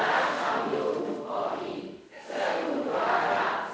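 Many voices speaking together in unison, a group recitation in long swelling phrases, with a short break about two seconds in.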